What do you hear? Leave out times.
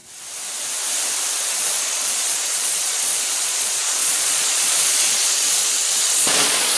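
Loud steady hiss from the high-pressure pipe test rig.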